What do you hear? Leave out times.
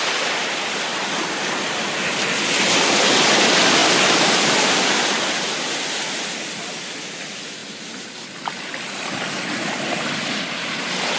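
Sea surf washing on a beach.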